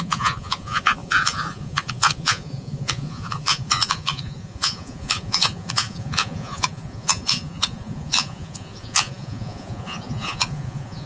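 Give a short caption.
Metal balloon whisk mixing pancake batter in a glass bowl.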